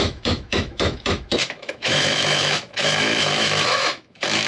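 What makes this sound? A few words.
hammer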